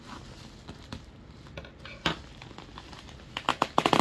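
Plastic bubble wrap crinkling and crackling as hands pull at it to unwrap a doll, with scattered clicks and a louder, dense burst of crinkling near the end.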